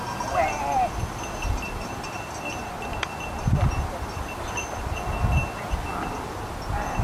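Sheep bells tinkling faintly and irregularly from a flock, with low gusts of wind buffeting the microphone now and then.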